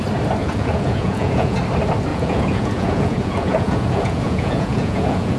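Steady rumbling whir of a long escalator running, heard while riding it upward.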